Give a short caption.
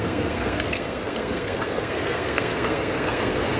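Heavy rain falling steadily on a metal roof.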